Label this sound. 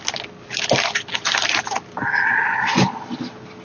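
plastic bag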